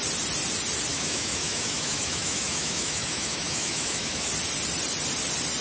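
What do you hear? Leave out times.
Waterfall pouring down a rock face into a pool: a steady, unchanging rush of falling water.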